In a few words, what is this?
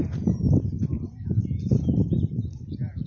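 gunshot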